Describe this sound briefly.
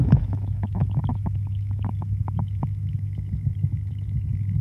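Garden pond waterfall splashing.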